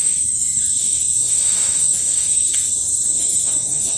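Steady high-pitched insect chorus, one continuous unbroken buzz that stays at the same level.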